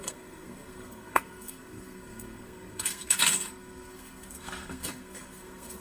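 Small metal pump parts and tools clinking against steel trays and the pump housing. There is a sharp click about a second in, a loud rattle of clinks a little past halfway, and a few softer clinks near the end.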